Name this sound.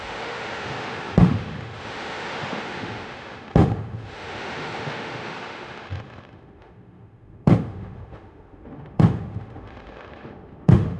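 fireworks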